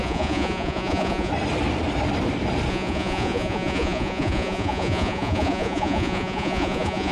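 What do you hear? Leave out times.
Rake of BCACBM double-deck car-carrier wagons rolling past, the wheels clattering rhythmically over rail joints, with a faint high steady whine throughout.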